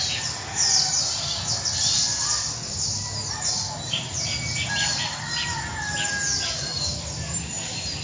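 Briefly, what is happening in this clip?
Many birds chirping, short calls coming one after another, over a steady high-pitched drone of insects.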